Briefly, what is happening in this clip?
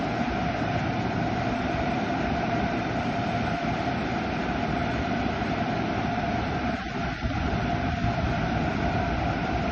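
PDQ LaserWash 4000 touchless car wash machinery running steadily.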